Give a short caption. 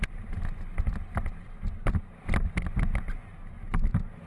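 Mountain bike descending a rocky dirt trail at speed: a steady low wind rumble on the camera's microphone, with frequent sharp rattles and knocks as the bike jolts over rocks and bumps.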